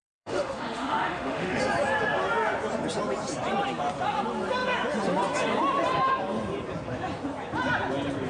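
Silence that cuts off about half a second in, then many people talking at once: indistinct spectator chatter.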